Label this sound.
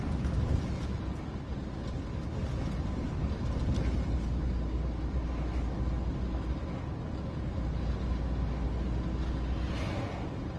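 truck engine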